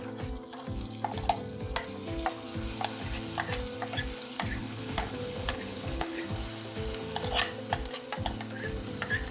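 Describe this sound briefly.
Red chilli paste sizzling as it fries in hot oil with a tempering of dals and curry leaves in a nonstick pan, while a spoon stirs and scrapes it with clicks and knocks.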